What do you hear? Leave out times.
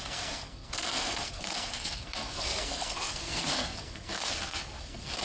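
A short scraping rustle.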